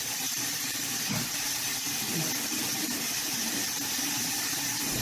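Bathroom tap running steadily into a sink, with one short knock about a second in.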